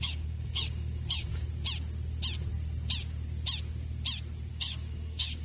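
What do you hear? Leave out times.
Prairie dog alarm call for a domestic dog.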